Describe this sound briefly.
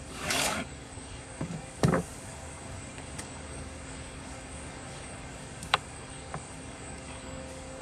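Long kitchen knife cutting smoked pork spare ribs on a wooden end-grain cutting board, with a couple of short slicing scrapes.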